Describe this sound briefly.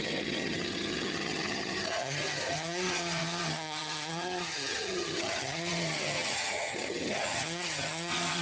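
Chainsaw cutting into the trunk of a white pine, its engine pitch repeatedly dropping under load in the wood and rising again.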